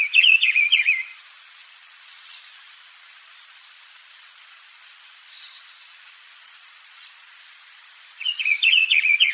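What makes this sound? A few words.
peppershrike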